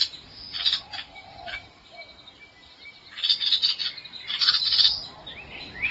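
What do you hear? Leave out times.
Small birds chirping.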